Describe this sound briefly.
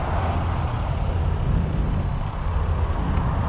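City street traffic: motor vehicles running close by.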